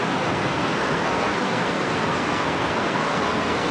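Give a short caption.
Mountain stream running over rocks: a steady rush of flowing water.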